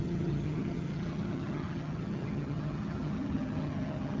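Road traffic: the engines of passing vehicles running as a steady low rumble. A steadier engine note comes in near the end.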